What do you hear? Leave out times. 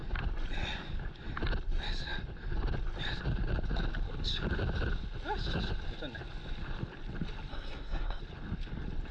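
Water rushing and splashing around a stand-up paddleboard as it is paddled onto and rides a breaking wave, with heavy wind buffeting on the board-mounted camera's microphone.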